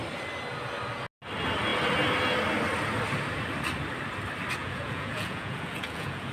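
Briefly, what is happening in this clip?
Steady rumble of heavy vehicle noise.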